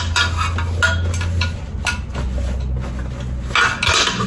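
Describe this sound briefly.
Paper towel rubbing and crinkling against a plastic tube bird feeder as it is wiped dry by hand, with scattered clicks and knocks of its plastic parts.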